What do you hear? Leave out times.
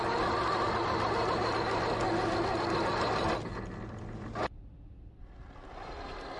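Electric RC rock crawler, a brushless Hobbywing Fusion SE motor, whining with its drivetrain as it climbs over rock, with a few knocks and people talking in the background.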